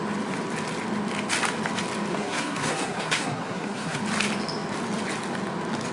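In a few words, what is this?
room ambience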